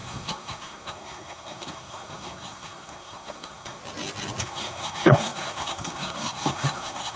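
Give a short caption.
A few sharp clicks and knocks over a low steady hiss.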